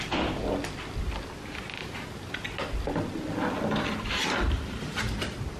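Mealtime handling sounds: scattered clicks and taps of cutlery and food containers, with short rustles and a louder brief noise about four and a half seconds in.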